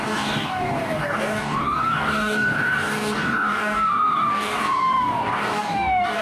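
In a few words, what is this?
fire engine siren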